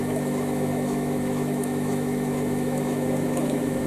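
Steady electrical buzzing from a freezer, an unchanging hum of several pitched tones, with faint chewing sounds on top.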